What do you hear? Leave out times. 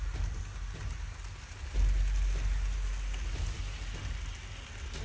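N-scale model trains running on the layout: a steady hiss of small motors and wheels rolling on the track, with faint ticks.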